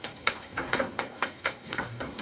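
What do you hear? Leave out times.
Water splashing under a tap, with many short, irregular clicks and knocks of dishes and utensils being handled.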